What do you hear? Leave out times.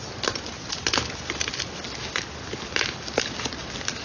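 Blocks of gym chalk snapped and crushed by hand: sharp cracks at irregular intervals, with denser crumbly crunching in a few clusters as the pieces are squeezed and ground in the fists.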